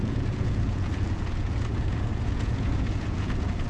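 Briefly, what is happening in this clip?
Car driving steadily on the road, with a continuous low rumble of engine and tyre noise.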